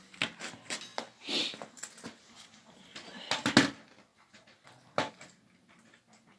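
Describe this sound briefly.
Work boots shuffling on a concrete floor with light knocks and scrapes of a steel strip being bent into a hoop.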